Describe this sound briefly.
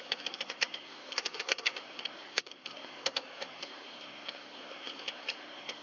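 Typing on a patrol car's in-car computer keyboard.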